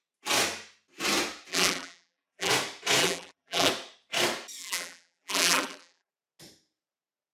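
Cordless drill-driver run in about nine short bursts, each well under a second long, spread over several seconds.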